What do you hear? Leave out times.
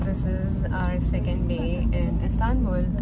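A woman talking inside a car cabin, over the car's steady low engine and road rumble.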